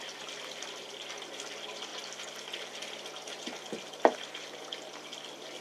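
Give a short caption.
A steady hiss like running water.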